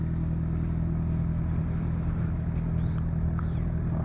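Motorcycle engine running steadily at low speed as the bike rolls along, heard from the rider's own machine.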